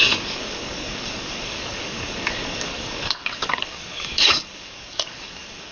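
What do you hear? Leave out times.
Light clicks and knocks from handling a plastic funnel, a glass bottle and kitchen utensils while bottling sauce.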